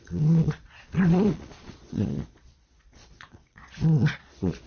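Miniature dachshunds play-fighting, giving five or so short low growls with a quiet gap in the middle.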